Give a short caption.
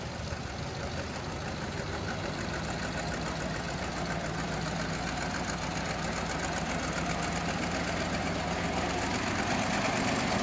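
Heavy diesel truck engine running at low speed as the truck pulls slowly past.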